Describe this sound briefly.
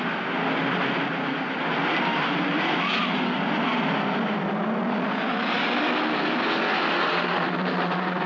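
Many racing sedan engines running together as the field pulls away, a mix of Ford Falcon GT-HO V8s and Holden Torana XU-1 six-cylinders, their overlapping tones wavering up and down with revving.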